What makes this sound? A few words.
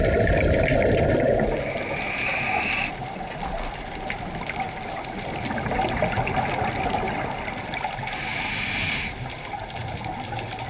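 underwater bubbles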